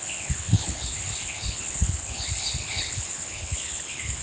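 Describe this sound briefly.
Forest ambience: a steady high-pitched insect drone with repeated short chirping calls of small birds.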